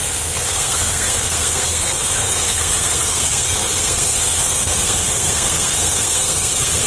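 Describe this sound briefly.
Combine harvester running as it cuts wheat: a steady engine drone under a high hiss, getting steadily louder as the machine comes closer.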